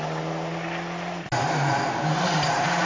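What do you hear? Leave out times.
Mitsubishi rally car engine pulling hard, its revs climbing.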